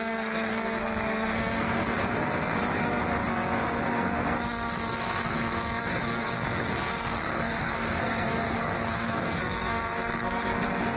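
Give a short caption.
A drone's motors and propellers, heard from the onboard camera: a steady whine made of several tones that shifts in pitch a few times as the motor speed changes.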